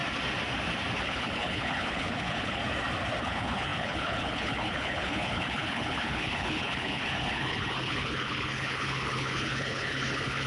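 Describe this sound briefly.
A King thresher running steadily under load as dried bean plants are fed into it, driven through its PTO shaft and belts by a Fiat 640 tractor's diesel engine. A steady low hum sits under a dense, even machine noise.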